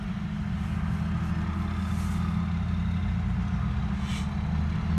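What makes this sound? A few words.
vehicle engine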